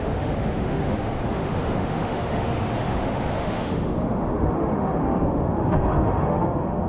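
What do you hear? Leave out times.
Whitewater rapids rushing steadily around a kayak running through them.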